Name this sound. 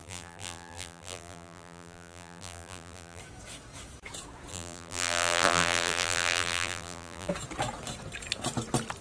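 pouring water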